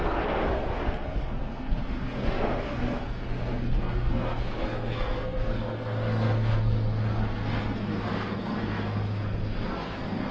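Airbus A400M Atlas's four Europrop TP400 turboprops and eight-bladed propellers droning as the aircraft flies past low: a steady low propeller hum under a broad rushing noise.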